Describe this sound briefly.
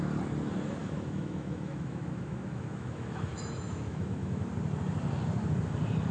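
Yamaha Mio scooter's single-cylinder four-stroke engine running through a newly fitted stainless racing exhaust and being revved on the throttle.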